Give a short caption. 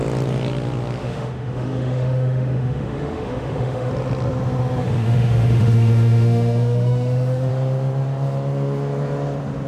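Sport motorcycle engines passing one after another through a corner, revving up and down so the pitch rises and falls.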